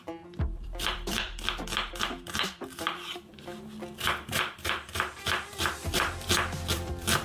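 Kitchen knife dicing an onion on a cutting board: a steady run of sharp chopping strokes, about three a second.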